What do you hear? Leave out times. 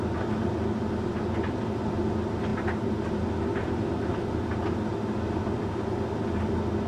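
Hoover Link X Care condenser tumble dryer running mid-cycle: a steady hum of the motor and fan with the drum turning. Scattered light clicks come from the load of shirts tumbling.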